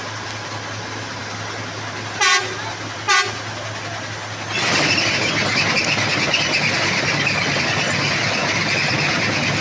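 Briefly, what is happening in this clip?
Railway ballast cleaning machine's diesel engine running steadily.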